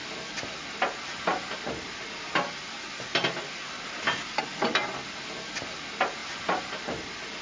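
A steel fire iron knocking and scraping against the grate and firedoor of a steam locomotive's firebox as the fire is raked, with sharp knocks coming irregularly about once or twice a second. Under it runs a steady hiss.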